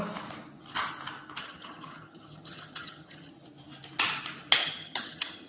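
Small plastic toy camera being opened by hand: a single click about a second in, then four sharp clicks and taps in quick succession near the end.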